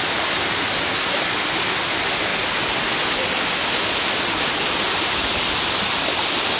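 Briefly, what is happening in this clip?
Waterfall: a steady rush of falling water.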